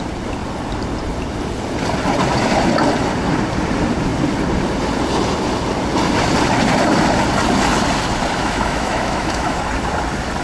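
Seashore ambience: wind rumbling on the microphone with the wash of small waves, swelling louder twice.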